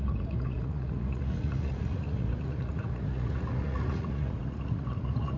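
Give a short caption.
Liquid pouring and dripping during a V60 pour-over coffee brew.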